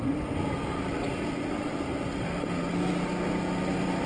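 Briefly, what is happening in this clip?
Outboard motor driving a small boat under way.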